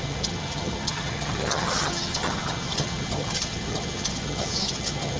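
Scania truck's turn-signal flasher ticking in a steady rhythm, about two faint clicks a second, as the newly fitted indicator strips blink.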